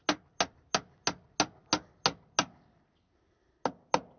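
Claw hammer driving a nail through aluminum fascia into the wooden subfascia board: a run of nine quick, even blows about three a second, a pause of about a second, then three more blows.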